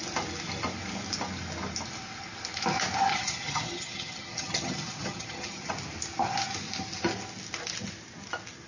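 Potato pieces frying in hot oil in a nonstick kadhai: a soft steady sizzle. A handful of clicks and knocks come through it as a wooden spatula lifts the fried pieces out and against the pan and bowl.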